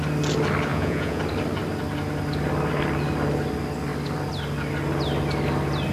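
Young great blue herons begging at the nest with a clacking, ticking chatter. Several short downward chirps from a smaller bird come in the second half, over a steady low hum.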